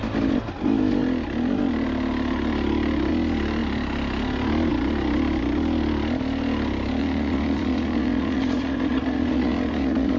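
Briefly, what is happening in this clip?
KTM 300 XC two-stroke dirt bike engine running under throttle on trail.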